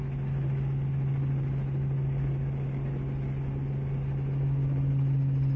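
Helicopter engine and rotor heard from inside the cabin: a loud, steady drone with a strong low hum. It grows a little louder near the end, when a second, higher tone joins in.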